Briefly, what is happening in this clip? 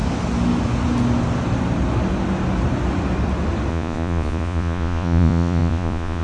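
Steady low rumble of a vehicle engine.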